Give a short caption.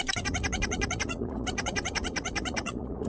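A waterbird chick peeping in rapid runs of short, high calls with brief pauses between them, over a low steady rumble.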